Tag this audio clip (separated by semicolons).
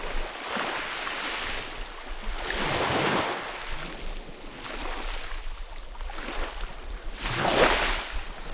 beach; water; waves; summer; seaside; sea; field-recording